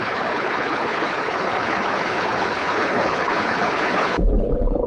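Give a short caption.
A forest stream's water rushing in an even, steady wash.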